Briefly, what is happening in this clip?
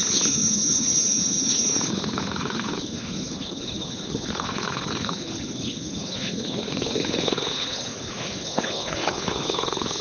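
An elderly orange-and-white cat purring steadily while it is scratched under the chin and stroked.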